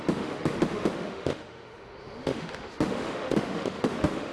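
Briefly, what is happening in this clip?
Triplex TXB764 X-Effects firework cake (battery of 30 mm tubes) firing.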